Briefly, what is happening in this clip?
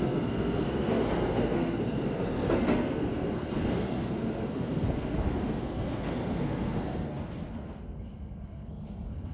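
R160A subway train pulling out of an underground station, its motors' whine rising in pitch as it accelerates over a loud rumble of wheels on rail.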